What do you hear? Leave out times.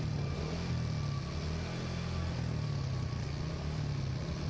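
Farm tractor's diesel engine running steadily under load as it drives a rear rotary tiller through flooded paddy mud.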